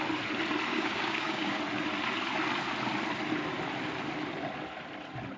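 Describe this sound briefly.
Twyfords Unitas pedestal toilet flushing a bowlful of water balloons away.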